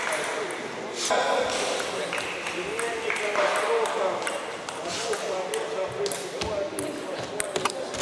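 A table tennis rally: the ball clicks sharply off the bats and the table in quick succession, with voices talking in the background.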